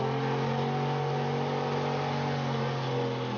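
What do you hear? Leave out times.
2003 Dodge pickup's gasoline engine held at high, steady revs under full load as it drags a pulling sled.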